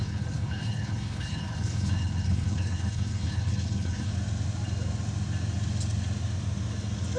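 BNSF diesel locomotives hauling a coal train past with a steady low engine rumble, while a bell rings at an even beat of about three strokes every two seconds. About seven seconds in, the locomotive's multi-note air horn starts sounding a chord.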